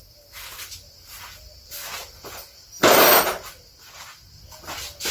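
Household objects being handled and moved about: several faint knocks and rustles, and one loud clatter lasting about half a second roughly three seconds in.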